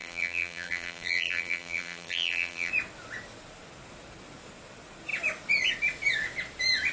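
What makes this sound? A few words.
parrot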